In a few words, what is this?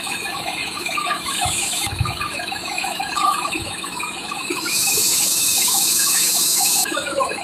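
air hiss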